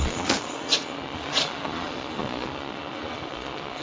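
A few short, sharp knocks and scuffs of a climber's hands and rubber climbing shoes on plastic holds, about three over the first second and a half, over a steady low hum.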